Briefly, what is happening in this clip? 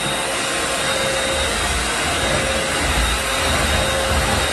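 Corded stick vacuum cleaner running steadily as it is pushed back and forth over a wooden parquet floor, an even motor-and-airflow noise with a faint steady whine in it.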